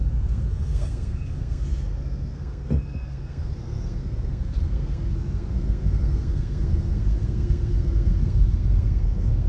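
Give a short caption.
Low, steady road and engine rumble heard inside a car driving slowly.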